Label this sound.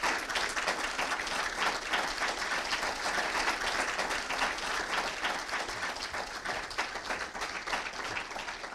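applause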